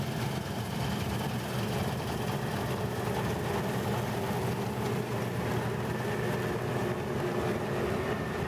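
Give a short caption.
Case IH 2388 grain combine's diesel engine and threshing machinery running loud and steady as the combine cuts and threshes wheat, drawing close and passing by.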